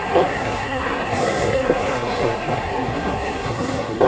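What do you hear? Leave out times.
Yokohama Minatomirai Railway Y000 series electric train running, its Toshiba IGBT-VVVF drive and traction motors giving a steady whine. The wheels click over rail joints now and then.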